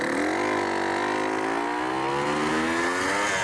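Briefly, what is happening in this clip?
Warmed-up Suzuki TS200R's single-cylinder two-stroke engine under way, revving up through the gears: its pitch climbs and drops with each shift, several times in a row.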